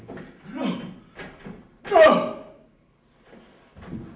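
A man's strained cries and grunts as he crawls along the floor, the loudest a cry about two seconds in that falls in pitch. Near the end comes a clack as he pulls at the handle of a closed metal-handled double door.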